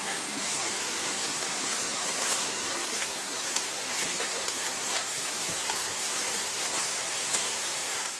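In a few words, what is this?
running water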